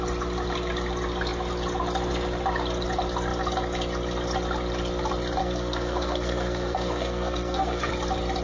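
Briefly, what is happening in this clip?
Aquarium filter water trickling steadily into the tank, with a steady hum underneath and small scattered drips.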